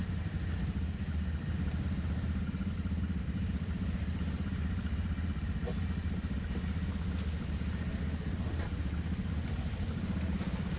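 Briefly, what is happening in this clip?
ATV engine running steadily with little change in speed.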